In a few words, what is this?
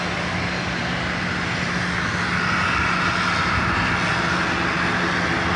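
airplane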